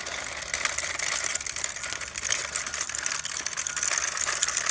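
Plastic toy cement-mixer truck pushed by hand over concrete and brick paving, its plastic wheels rolling with a dense, steady rattling clatter.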